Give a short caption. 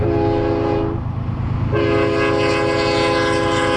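Freight train locomotive air horn sounding three blasts for the crossing.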